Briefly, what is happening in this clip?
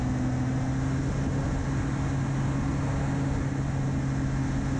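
Electric motor and 8x6 propeller of an S800 FPV plane, heard through its onboard camera with wind rushing over the microphone.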